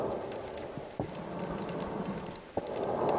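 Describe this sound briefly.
Scuba diver's exhaled breath bubbling out of the regulator underwater.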